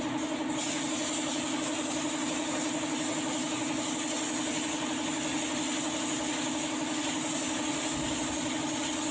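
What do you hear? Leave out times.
Air spray gun hissing steadily as clear coat is sprayed onto a car's panels, over the steady hum of an air compressor running.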